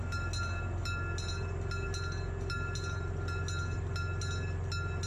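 Locomotive bell rung by pulling its overhead cord, clanging about twice a second, over the steady low running of the locomotive's engine.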